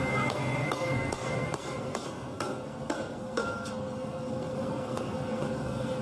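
A hammer striking metal about eight times in a row, roughly two blows a second, with a ringing note after some of the blows. A steady machine hum runs underneath.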